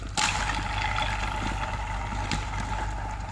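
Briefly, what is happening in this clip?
Wind buffeting the microphone in a low, steady rumble. About a dozen sharp clicks and knocks are scattered through it.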